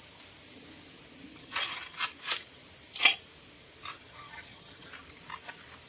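Steady high-pitched chirring of insects, with a pulsing trill above it, and several short sharp clicks and taps of a knife as a banana blossom is cut and peeled, the loudest click about three seconds in.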